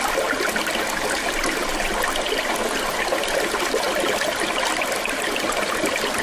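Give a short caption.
Running water, trickling steadily without a break: a sound used to make the listener need to pee.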